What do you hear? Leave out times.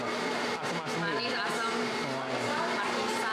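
Voices talking, with a steady low hum running underneath.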